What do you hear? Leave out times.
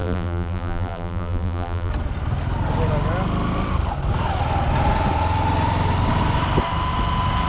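The engine of a road vehicle running steadily while driving, with a continuous low rumble.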